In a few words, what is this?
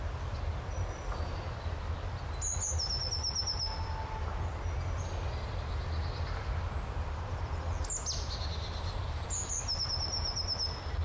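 bird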